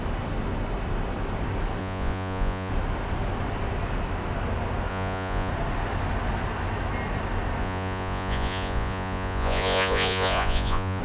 koishikawa korakuen gardens, tokyo - shishi-odoshi
bamboo tubes, water flow, garden closed